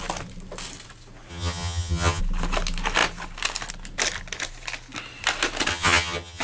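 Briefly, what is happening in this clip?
Silver foil card packs and plastic wrapping crinkling and crackling as they are handled and stacked.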